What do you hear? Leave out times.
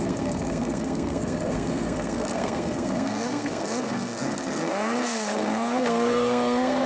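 Boxer engine of a drag-racing VW split-window panel van running at a steady idle.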